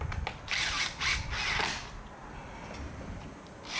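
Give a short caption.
Cordless drill working on an aluminium door threshold over concrete.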